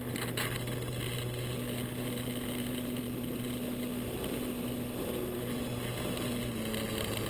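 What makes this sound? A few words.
model airplane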